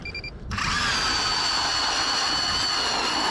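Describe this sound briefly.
Powered ice auger boring a hole through pond ice.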